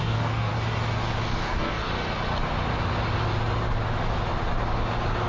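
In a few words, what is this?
traffic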